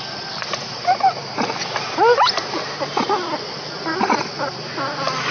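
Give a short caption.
Insects buzzing steadily, with several short rising squeaky calls over them.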